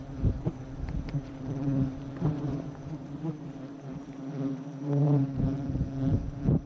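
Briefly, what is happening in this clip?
Bees buzzing close around the microphone, a loud humming drone that wavers in pitch as they fly past, with scattered knocks and scrapes from the climber's gear against the tree trunk.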